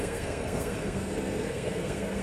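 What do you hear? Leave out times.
Passenger train hauled by a PKP class EP07 electric locomotive passing close by. The passenger coaches' wheels rumble steadily on the rails.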